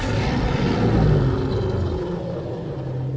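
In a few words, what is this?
crash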